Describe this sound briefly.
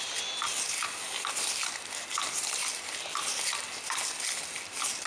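Screwdriver working a grip frame screw out of a Colt open top revolver.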